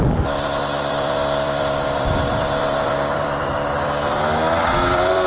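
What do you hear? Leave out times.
Motorcycle engine revving. After a rough rushing noise.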